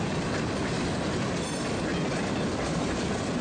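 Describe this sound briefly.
Freight train's tank cars and a hopper car rolling past close by: a steady rumble of steel wheels on the rails, with clicks of the wheels over the rail joints.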